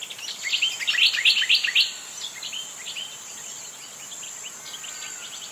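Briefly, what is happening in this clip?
Steady high-pitched insect buzz, like crickets, with songbirds chirping and trilling over it.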